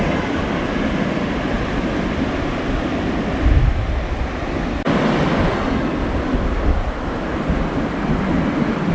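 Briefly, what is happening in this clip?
Ocean surf washing up onto a sandy beach, a steady rush of breaking and receding waves, with gusts of wind buffeting the microphone.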